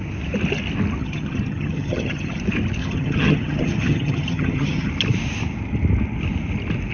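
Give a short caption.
Wind buffeting the microphone over open water, with small waves slapping and lapping around a paddleboard. An uneven low rumble with scattered small knocks runs under a steady high hiss.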